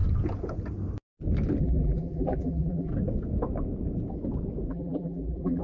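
Water lapping and splashing against the hull of a small drifting boat: a steady low wash with small irregular ticks. It is louder at first, then briefly drops out about a second in.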